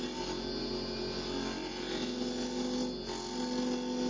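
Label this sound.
wood lathe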